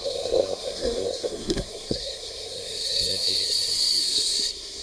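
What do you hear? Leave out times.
Scuba regulator breathing heard underwater.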